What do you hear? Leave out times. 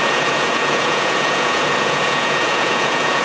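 Colchester Master 2500 lathe running steadily under power feed while a turning tool takes a cut along an aluminium shaft held between centres. A constant machine hum with a thin steady whine, played back at double speed.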